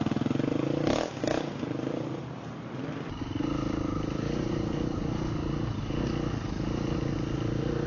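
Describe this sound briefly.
Enduro motorcycle engines revving up and down as the bikes ride a forest trail.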